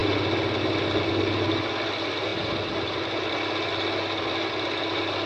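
A green grinding wheel grinding a hardened steel shaft turning on a homemade lathe: a steady, loud grinding hiss over the hum of the running motors.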